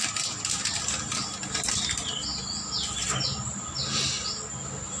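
Plastic parts packet crinkling and rustling with many small crackles as it is torn open by hand to take out a new oil seal, busiest in the first couple of seconds. A few bird chirps sound in the background about halfway through.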